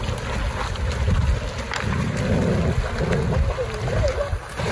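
Shallow stream running over stones, with dogs wading and splashing through it and wind rumbling on the microphone. A sharp click sounds about two seconds in.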